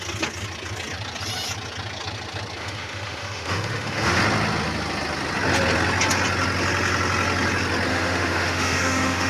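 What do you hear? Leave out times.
John Deere 5078E tractor's three-cylinder turbo diesel running while pulling a disc harrow through the soil.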